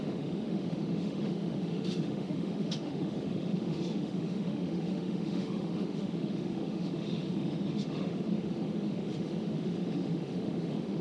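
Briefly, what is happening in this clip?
Steady low cabin rumble inside a jet airliner taxiing after landing: the engines at idle and the wheels rolling on the taxiway, with a few faint ticks.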